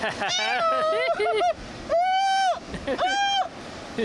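A high-pitched voice making wordless calls: a short run of wavering sounds, then two held high notes, the first just over half a second long, over a steady hiss of background noise.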